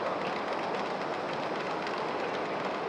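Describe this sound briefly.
Wagons of a Gauge 1 model goods train rolling past on metal track, their wheels clicking rapidly and steadily over the rail joints.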